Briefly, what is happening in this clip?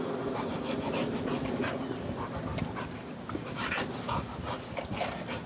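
Dog panting in quick, uneven breaths as it runs after bubbles.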